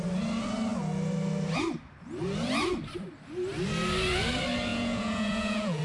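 An FPV quadcopter's iFlight Xing 2306 2450kv brushless motors and propellers running on 4S in flight, a buzzing whine whose pitch shifts up and down with throttle. Between about two and three and a half seconds in, the sound twice drops away and swoops in pitch.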